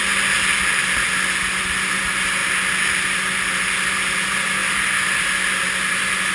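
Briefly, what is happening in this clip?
Snowmobile engine running steadily at cruising speed, with wind noise over the camera.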